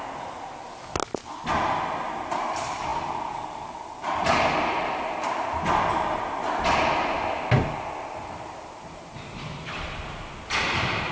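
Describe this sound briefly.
Racquetball rally: sharp smacks of racquets hitting the ball and the ball striking the court walls, a dozen or so knocks ringing out in the echoing court.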